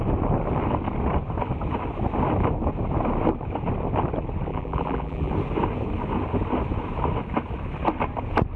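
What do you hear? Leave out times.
Water rushing and splashing past the hull of a Topper Topaz sailing dinghy moving fast through chop, mixed with wind buffeting the microphone.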